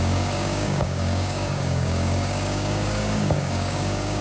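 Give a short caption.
Small go-kart engine converted to run on hydrogen gas, running loudly with its speed wavering up and down.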